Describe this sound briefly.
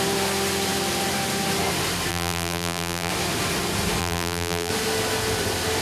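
Water rushing from a wooden chute onto the paddles of a horizontal mill wheel, splashing steadily as it drives the mill.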